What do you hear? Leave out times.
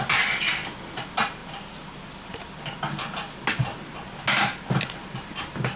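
A British Shorthair kitten playing with a plastic butterfly cat toy on a tabletop: scattered knocks and clatters of paws and plastic against the hard surface.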